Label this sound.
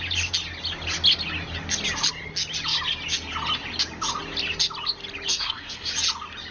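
finch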